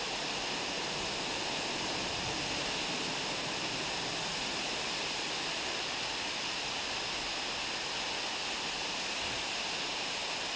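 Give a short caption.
Waterfall pouring, heard from right beside the falling water: a loud, steady rush of water.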